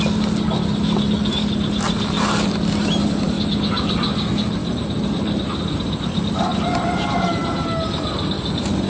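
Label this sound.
outdoor ambience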